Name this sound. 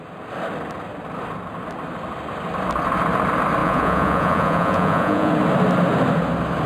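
truck engine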